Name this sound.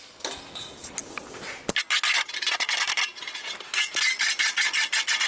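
die grinder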